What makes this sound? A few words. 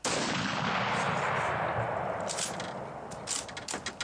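rifle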